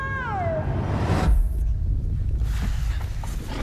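A snow leopard's yowl: a single call that falls in pitch over most of a second, followed about one and a half seconds in by a deep rumble.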